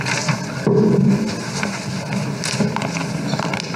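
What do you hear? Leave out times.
Room noise picked up by the chamber microphones: paper rustling and scattered small clicks.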